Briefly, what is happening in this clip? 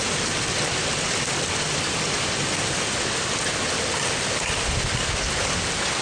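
Steady rain falling through the whole stretch.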